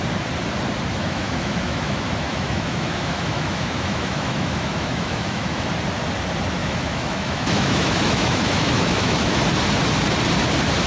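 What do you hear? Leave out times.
Floodwater rushing through rapids on a creek at flood stage.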